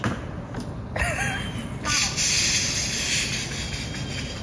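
Car trunk released by remote key fob: a sharp click, then a steady hiss from about two seconds in.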